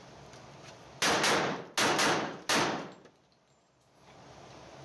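HK45C .45 pistol firing a quick string of shots, starting about a second in and over within about two seconds, each shot ringing briefly in an indoor range booth.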